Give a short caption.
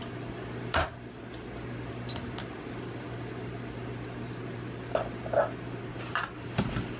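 Plastic clicks and knocks from cage pieces, among them an exercise wheel, being handled and set into a plastic bin cage over a steady low hum.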